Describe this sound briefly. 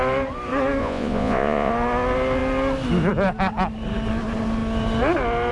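Kawasaki Z1000's inline-four engine accelerating hard with a passenger aboard.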